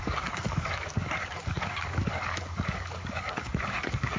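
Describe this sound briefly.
Hoofbeats of a barefoot paint mare, an irregular run of dull clops.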